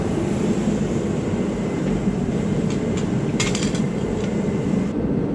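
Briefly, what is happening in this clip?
A steady low roar of background machinery runs throughout. A few light metallic clicks of wrenches on the kart's steel frame and bolts come and go over it.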